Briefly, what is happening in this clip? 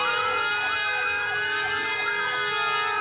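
Several fire engine sirens sounding at once, overlapping.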